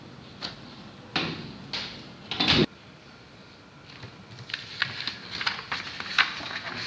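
A few knocks and one louder thump about two and a half seconds in, then a sheet of printer paper rustling and crackling in quick bursts as it is handled and creased into folds on a tabletop.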